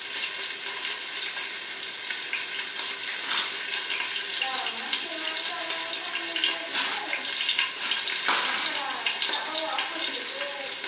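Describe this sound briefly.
Flour-coated torpedo scad (chencaru) shallow-frying in oil under a glass pan lid: a steady sizzle with scattered crackles.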